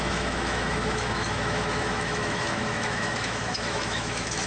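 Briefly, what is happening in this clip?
Claas Xerion 12.650 track tractor's diesel engine running steadily under load while it pulls a Kelly chain disc harrow.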